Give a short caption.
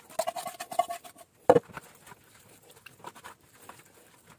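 Hands rubbing a salt, sugar and chili sauce marinade into the scored skin of a raw pork knuckle in a stainless steel baking tray: wet slapping and squelching with many small clicks.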